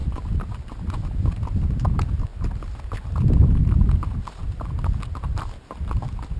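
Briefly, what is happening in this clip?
Horse's hooves clip-clopping on a gravel track, heard close from the saddle, with repeated surges of low rumble.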